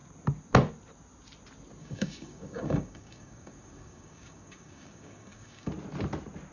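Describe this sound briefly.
Hard plastic clicks, knocks and rattles from a Craftsman stacking tool box and its clear-lidded organizer tray being opened, closed and latched.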